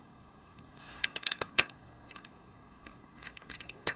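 Light plastic clicks and rattles of a Lego truck model being handled and turned in the hand: a quick cluster of clicks about a second in and another near the end.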